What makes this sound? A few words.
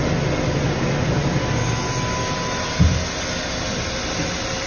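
machinery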